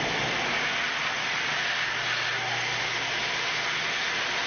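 Electric target carrier running on its overhead track, a steady mechanical hiss as it pulls the paper target back toward the shooting bench.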